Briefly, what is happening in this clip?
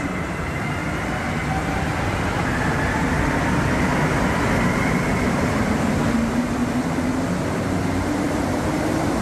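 Montreal Metro AZUR train pulling out of the station and accelerating past.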